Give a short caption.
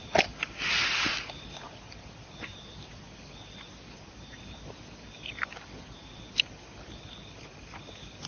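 Crickets chirping.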